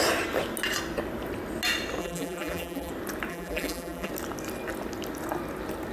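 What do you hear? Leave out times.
Wet squelching of fingers working curry gravy and rice on a steel plate, with several sharp clicks of fingers against the plate.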